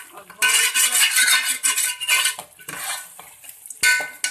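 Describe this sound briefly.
A metal spoon clinking and scraping against a steel cooking pot while stirring chicken in its gravy. There are a couple of single knocks.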